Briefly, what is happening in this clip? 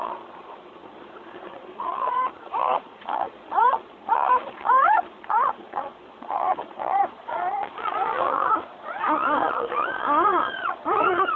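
Newborn pit bull puppies squealing in short cries that rise and fall in pitch.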